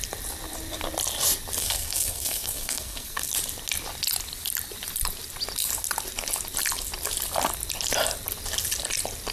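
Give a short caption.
A bare hand squishing and mixing rice with dal and mashed potato bharta, making wet sticky squelches and many small clicks, with close-up mouth chewing and a bite.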